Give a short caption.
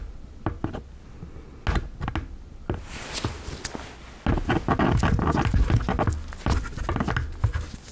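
Close-up tapping and rubbing by hands on the camera or microphone, irregular clusters of quick taps and rustles.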